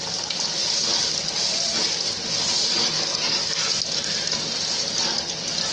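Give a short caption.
Chopped onions and tomato paste sizzling in hot oil in a pot, with a metal spoon clicking and scraping against the pot as it is stirred.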